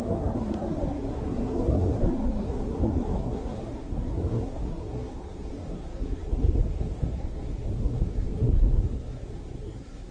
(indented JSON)
{
  "title": "Ave, Linden, Randburg, South Africa - Highveld Thunderstorm",
  "date": "2020-04-14 16:36:00",
  "description": "Garden at home. EM172 capsules on small polycarbonate disc with wind protection to a SD702 recorder. Mounted on a tripod about 1200mm above ground level.",
  "latitude": "-26.14",
  "longitude": "28.00",
  "altitude": "1624",
  "timezone": "Africa/Johannesburg"
}